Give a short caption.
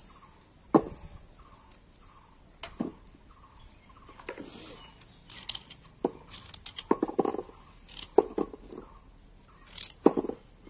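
Knife cutting raw green mango, with sporadic crisp cuts and knocks as pieces drop onto a steel plate.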